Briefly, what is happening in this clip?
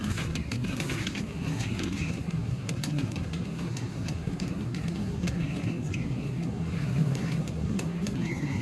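A truck's engine running steadily while driving, heard from inside the cab, with road noise and occasional rattles.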